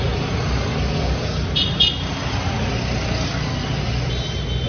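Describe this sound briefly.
Roadside traffic noise with a heavy, steady low rumble.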